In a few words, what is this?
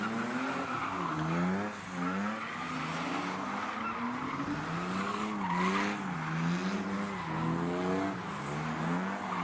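drifting car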